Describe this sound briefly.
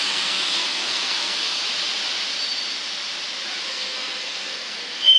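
Freight train of container and tank-container wagons rolling past at steady speed. A few short, high-pitched wheel squeals cut through.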